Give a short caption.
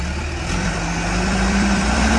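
John Deere 310SG backhoe loader's diesel engine running.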